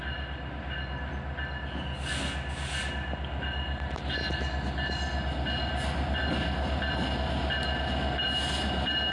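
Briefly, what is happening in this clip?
Canadian Pacific diesel locomotive approaching at slow speed, its engine's low drone growing steadily louder as it nears.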